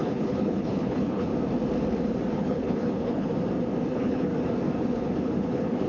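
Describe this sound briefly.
Airbus A320 on its takeoff roll, heard from inside the cabin: the jet engines at takeoff thrust, a loud, steady, unbroken noise.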